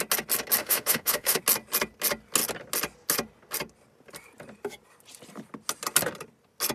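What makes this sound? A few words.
ratchet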